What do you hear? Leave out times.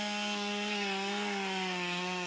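Two-stroke chainsaw held at full throttle while cutting a log: one steady high engine note whose pitch sags slowly as the chain bites into the wood.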